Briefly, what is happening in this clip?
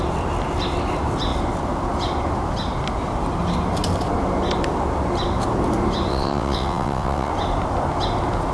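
Great horned owl hooting.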